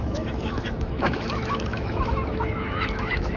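Mallards and mute swans calling at close range: a scatter of short calls that bend up and down in pitch, with one sharp click about halfway through, over a low rumble.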